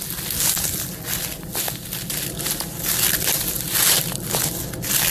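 Dry wheat stubble crunching and crackling underfoot in uneven surges, close to the microphone.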